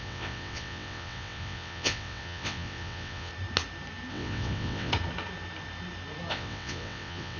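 K'nex plastic rods and connectors clicking as they are handled and snapped together: two sharp clicks about one and a half seconds in and a little before halfway, then a few fainter clicks, with soft handling rustle between them.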